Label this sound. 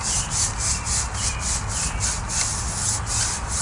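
scrub brush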